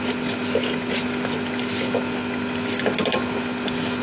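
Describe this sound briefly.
Scattered faint metallic clicks and taps of a hand tool tightening the new brake disc's retaining screw into the hub.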